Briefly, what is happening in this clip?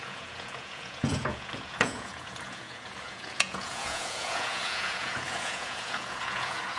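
Beef tripe and fresh spinach sizzling in tomato sauce in a pot while a wooden spatula stirs, with knocks and scrapes of the spatula against the pot. A few sharp knocks come first.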